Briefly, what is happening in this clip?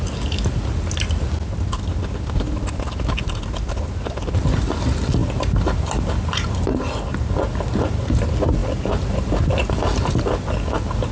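A person chewing mouthfuls of rice with shrimp and petai chili sambal, close to the microphone, with many small irregular mouth clicks throughout.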